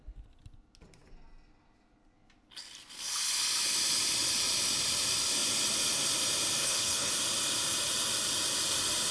Sound effects > Objects / House appliances
Coffee Machine, cup rinse, boiler hum, steam wand purge
Coffee machine, steam wand purge, cup set on grill, Hot water running, boiler humming, cup empty down drain. Own recording Zoom H1n.
barista, brewing, cafe, coffee, espresso, maker